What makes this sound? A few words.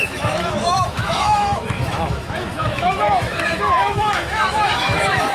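crowd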